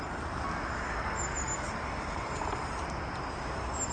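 Steady outdoor background noise with a low rumble, and twice a faint, short, high chirp from small birds.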